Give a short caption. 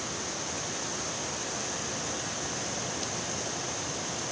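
Rain falling steadily, an even hiss of rainfall with no letup.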